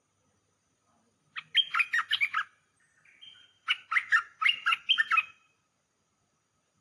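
Caged decoy bulbul singing two quick phrases of clear, bubbling notes, one about one and a half seconds in and one about three and a half seconds in, with a faint short call between them.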